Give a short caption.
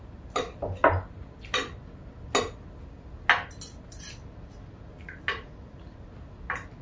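Knife and fork clinking and scraping against a plate while cutting up food.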